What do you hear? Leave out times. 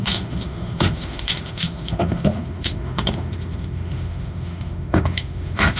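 A small hatchet splitting wood into kindling sticks on a wooden block.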